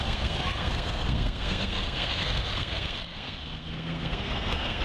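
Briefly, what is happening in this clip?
Heavy city-centre traffic at a busy intersection.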